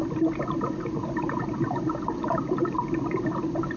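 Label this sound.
water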